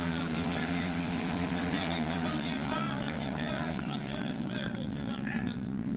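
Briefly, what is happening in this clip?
Dirt-track racing motorcycles running hard, the engine pitch rising and falling as the riders go through the turns.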